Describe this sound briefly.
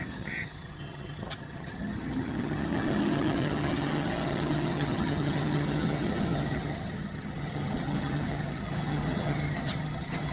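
JCB telehandler's diesel engine revving up and down as it works its bucket.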